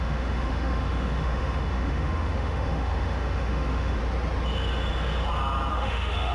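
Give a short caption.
Amphibious vehicle under way at sea: its engine drones deep and steady under the rush of churning water from its wake.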